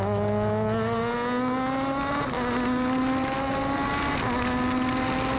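Open-wheel F3 race car's engine accelerating hard, heard from the cockpit. Its pitch climbs steadily and drops sharply twice, about two and four seconds in, as it shifts up. Wind rush grows as speed builds.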